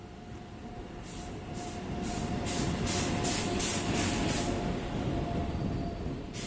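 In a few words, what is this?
train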